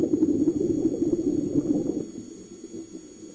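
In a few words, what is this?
scuba bubbles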